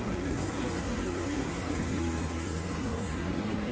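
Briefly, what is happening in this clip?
Side-by-side UTV engine running at a fairly steady pace.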